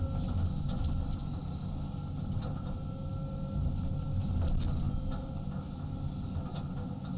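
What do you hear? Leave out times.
35-ton excavator's diesel engine and hydraulics running under load, heard from inside the cab, with scattered clanks and scrapes as the bucket digs through dirt and rocks.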